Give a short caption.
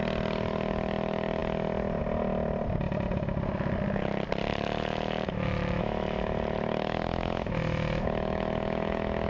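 Minibike's GX160 single-cylinder four-stroke engine running hard at speed, its pitch shifting several times.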